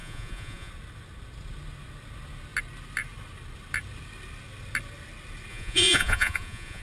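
Lifted Toyota 4Runner crawling slowly over a dirt ledge, its engine a low steady rumble, with a few scattered clicks and a short loud burst of squeaks and knocks about six seconds in as the truck flexes over the ledge.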